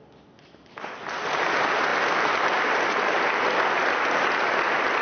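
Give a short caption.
Audience applause.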